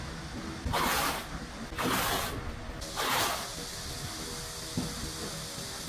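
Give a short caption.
A wide roll of adhesive tape being pulled off in strips.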